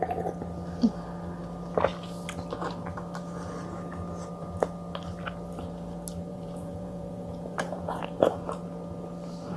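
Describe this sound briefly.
Close-miked chewing and mouth noises of a person eating a dense, moist chocolate brownie with a slightly crisp top.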